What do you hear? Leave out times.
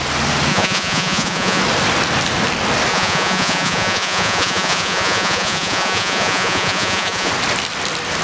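Heavy rain pelting a flooded street, a steady dense hiss of drops hitting standing water.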